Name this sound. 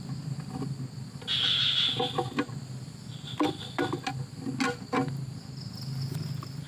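plastic box lid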